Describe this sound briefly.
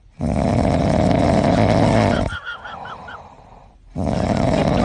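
Loud rasping snoring.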